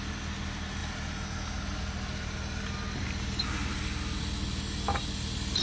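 Steady engine hum, with two sharp metal clicks near the end as a formwork tie-rod clamp is worked by hand.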